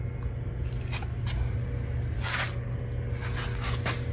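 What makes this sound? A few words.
hum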